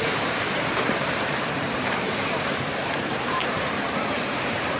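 Steady wind noise on the microphone over choppy water lapping, with one short sharp tap a little under a second in.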